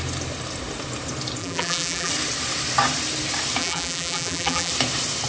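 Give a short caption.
Crushed garlic sizzling in hot oil in a metal pot while it is stirred, with a few light clicks of the spoon against the pot.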